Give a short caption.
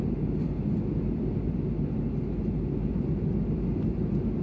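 Steady deep roar of a jet airliner's cabin in cruise flight: engine and airflow noise.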